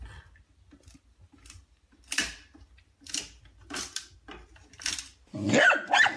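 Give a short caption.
A few sharp wooden knocks, as a stick carried crosswise bumps against a door frame.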